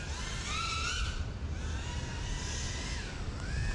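FPV quadcopter's motors whining, the pitch rising and falling as the throttle changes, over a low rumble of wind on the microphone.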